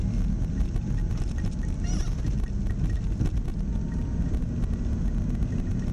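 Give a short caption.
Steady low rumble of road and tyre noise inside the cabin of a moving 1984 Pontiac Fiero converted to electric drive.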